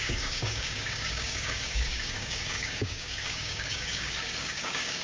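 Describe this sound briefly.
A steady hiss.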